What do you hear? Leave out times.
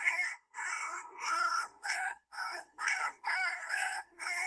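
Newborn Bernese Mountain Dog puppy crying.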